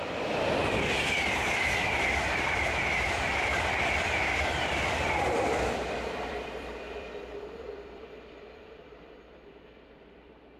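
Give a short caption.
LNER InterCity 225 electric train (class 91 locomotive and Mk4 coaches) passing at speed.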